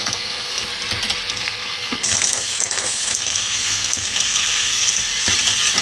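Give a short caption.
K'nex ball machine running.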